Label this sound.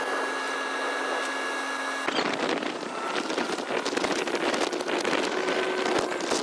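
motor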